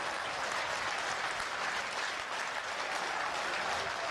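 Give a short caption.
Football crowd applauding, many hands clapping steadily.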